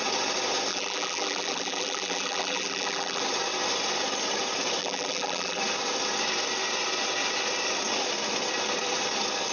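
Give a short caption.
Covington wet belt sander running steadily under load, with the edge of a fused-glass disc grinding against the wet abrasive belt as the disc is turned.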